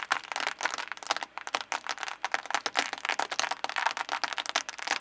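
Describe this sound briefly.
Dense crackling and snapping of thin, brittle white curved pieces being crushed under a slowly rolling car tyre on asphalt.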